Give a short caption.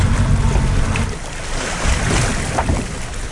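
Wind buffeting the microphone and sea washing around a small open boat. Scattered knocks and splashes come as a lobster pot is hauled up over the side.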